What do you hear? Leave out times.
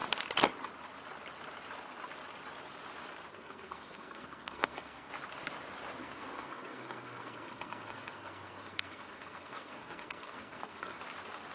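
Rain falling on a grapevine and a concrete terrace: a steady patter with scattered individual drops tapping, a few of them louder.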